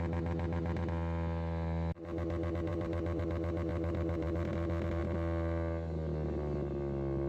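Motorcycle with a loud aftermarket "brong" exhaust, the kind of illegally loud muffler being ticketed, running at a fast steady idle. It cuts out briefly for a moment about one and a half seconds in. In the last few seconds it is revved, the pitch rising and then falling away.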